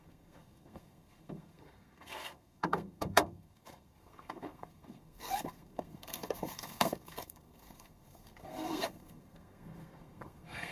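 Handling noises as plastic bags and containers are picked up and opened: short rasping, rustling passes and several sharp clicks. The loudest are two clicks about two and a half seconds in.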